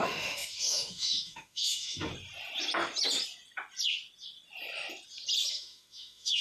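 Small birds chirping repeatedly in short, high calls, with a few soft rustles in between.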